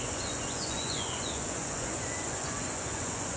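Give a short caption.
Steady, high-pitched insect chorus over an even background hiss.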